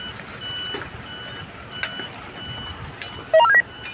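A vehicle's reversing alarm beeps steadily, about one and a half beeps a second. Near the end comes a short, loud rising chirp, and about halfway there is a single sharp click.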